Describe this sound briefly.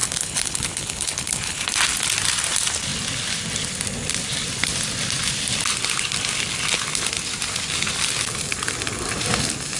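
Open wood fire crackling and sizzling under a leaf-wrapped parcel, the scorching leaves popping with many sharp crackles over a steady hiss.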